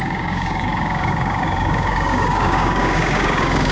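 A motor vehicle's engine running steadily and gradually getting louder, as if drawing closer.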